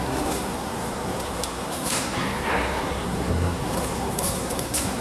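Scissors snipping heat-resistant tape, a few short sharp clicks with light handling of the tape and paper, the loudest snip about two seconds in.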